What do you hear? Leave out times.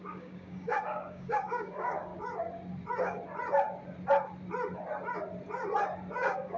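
Dogs barking in an animal shelter kennel.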